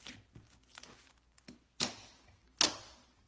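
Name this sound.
slime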